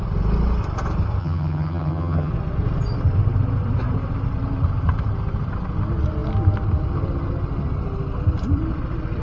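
A motor scooter engine running at low revs, a steady low rumble.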